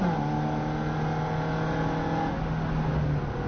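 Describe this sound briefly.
BMW Compact Cup race car's engine heard from inside the cabin, running hard around the circuit. Its note rises and sags through the lap and drops sharply a few times.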